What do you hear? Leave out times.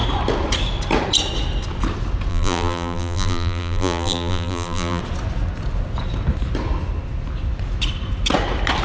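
Tennis ball struck by rackets and bouncing on an indoor hard court.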